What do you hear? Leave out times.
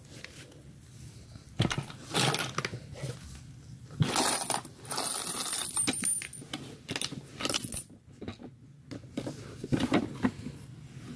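Upright bagless vacuum cleaner running with coins rattling into its plastic dust bin.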